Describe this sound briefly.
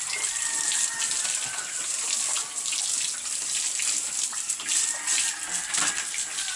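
Water from a hose spraying onto pigs and the concrete floor of their pen, a steady hiss.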